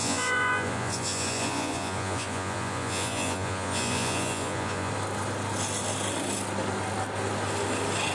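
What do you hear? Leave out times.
Electric wood lathe running with a steady motor hum while hand tools scrape and cut the spinning wooden spindle, a continuous rasping.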